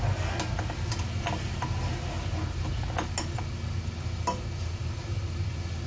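Irregular light clicks and taps of a plastic pouring shield being lifted off a stand mixer, knocking against the dough hook and the stainless steel bowl, over a steady low hum. The loudest tap comes a little after the middle.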